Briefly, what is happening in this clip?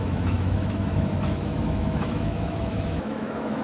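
Winnebago Revel Sprinter 4x4 van's V6 turbodiesel engine running as the van drives over beach sand: steady engine drone and rumble.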